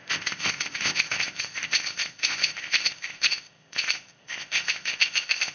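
Electric Olympia Reporter typewriter being typed on steadily, a quick run of type-bar strikes with two brief breaks about two-thirds of the way through. It is a test run after the escapement's second trip spring was tightened to cure intermittent piling-up of letters.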